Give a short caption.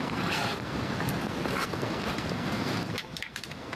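Steady rain falling, with scattered short taps and clicks through it.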